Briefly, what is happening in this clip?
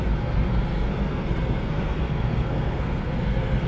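A loud, steady low rumble with no break, heaviest in the deep bass.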